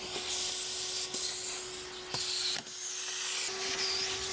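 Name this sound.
vacuum cleaner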